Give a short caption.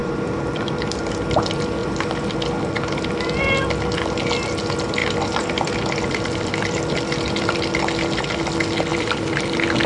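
Cone samosas deep-frying in hot oil.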